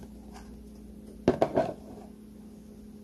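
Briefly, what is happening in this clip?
Metal spoon clinking and knocking against a plastic container while tossing cubes of gelatin.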